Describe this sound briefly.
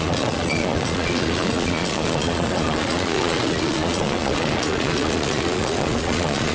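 Freight train of loaded log flatcars rolling past at close range: a steady, loud rolling noise of steel wheels on rail, with light clicks scattered through it.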